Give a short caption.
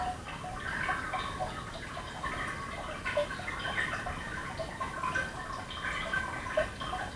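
Koi pond heard underwater: a faint, steady crackle of many small ticks and pops from air bubbles rising through the water.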